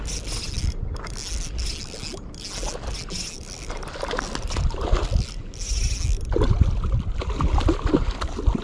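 Spinning reel being cranked in short bursts while a hooked trout thrashes and splashes at the surface close to the bank. A low rumble builds about halfway through.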